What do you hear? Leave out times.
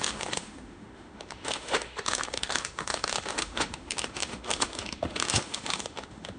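A resealable plastic M&M's sharing-size candy bag crinkling as a hand handles and presses it.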